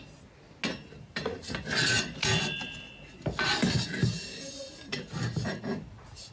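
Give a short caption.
Black metal desk legs and cross-braces being handled and fitted together: scraping and rubbing of metal, with sharp clinks that ring briefly.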